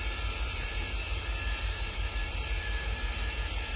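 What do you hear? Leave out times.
Union Pacific Big Boy 4014 steam locomotive moving slowly close by: a steady, loud hiss of steam over a low rumble.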